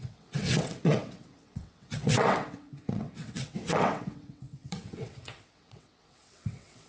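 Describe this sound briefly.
Chef's knife slicing a courgette into rounds on a plastic cutting board: irregular knocks as the blade goes through the vegetable onto the board.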